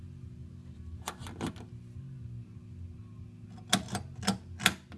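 Selector and range switches on a vintage Sprague Tel-Ohmike capacitor tester clicking as it is switched from the leakage test to capacitance: a pair of clicks about one and a half seconds in, then a quicker run of four sharper clicks near the end. A steady low hum runs underneath.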